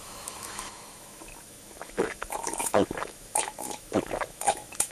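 A person drinking from a mug: a run of irregular sips and swallowing gulps, starting about two seconds in.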